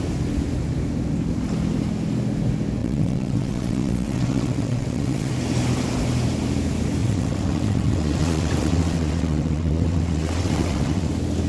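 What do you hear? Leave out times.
Steady low drone of a large motor yacht's engines passing offshore.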